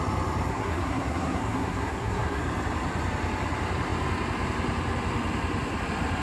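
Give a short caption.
John Deere loader tractor's diesel engine running steadily as the tractor drives past.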